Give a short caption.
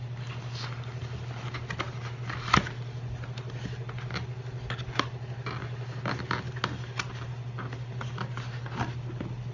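Handling noise from a cardboard box and plastic packaging as a glass bottle is unboxed: scattered crinkles, scrapes and clicks.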